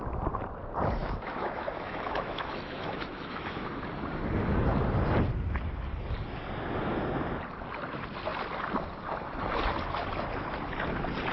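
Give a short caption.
Churning whitewater and splashing water over a camera mounted on a bodyboard.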